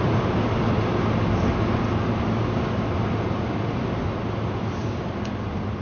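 Steady engine hum and road rumble of a moving van, heard from inside the cabin.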